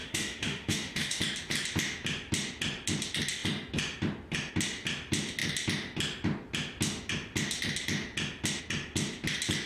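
Rhythm bones, a pair of wooden bones clacked in each hand, played in a quick, even old-time rhythm of sharp clacks.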